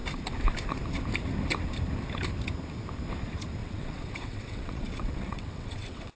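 A grouper being handled on a fiberglass boat deck: scattered clicks and knocks with one louder thump about half a second in, over a steady low rumble of wind and water. The sound cuts off abruptly near the end.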